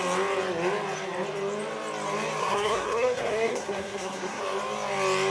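Engine running at a fairly steady speed, its pitch wavering slightly up and down.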